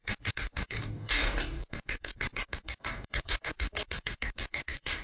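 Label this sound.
plastic model kit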